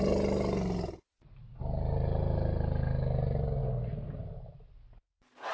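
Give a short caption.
Elephant giving two long, low, rough roars.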